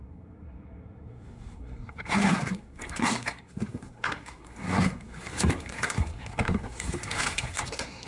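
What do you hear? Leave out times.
Hair clippers and a tangle of their power cords tipped out of a plastic bucket onto concrete.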